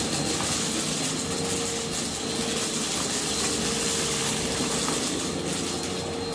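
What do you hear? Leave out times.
Bissell upright vacuum cleaner running steadily with a high motor whine, its brush roll sucking up shredded paper from carpet.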